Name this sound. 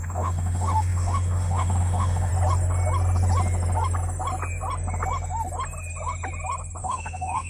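waterhen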